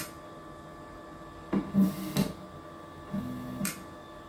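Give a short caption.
Artillery Sidewinder X2 3D printer's stepper motors whining in steady tones as the print head moves.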